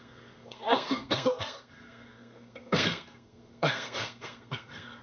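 A man coughing in a series of short, sudden bursts, about seven over a few seconds, sputtering as though choking on liquid in his mouth.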